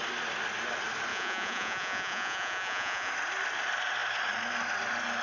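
HO scale model diesel locomotives, including a Bachmann GE ES44AC, running on layout track: a steady mechanical rattle and whir of wheels on rail and geared drive, with no breaks.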